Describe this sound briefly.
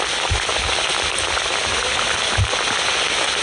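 Singaras (cauliflower-filled samosas) deep-frying in oil in a kadai: a steady sizzle with fine crackles from the bubbling oil.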